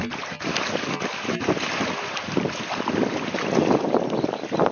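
Water sloshing and splashing as a hippopotamus pushes a large floating fruit around with its snout, in uneven surges that grow louder about halfway through.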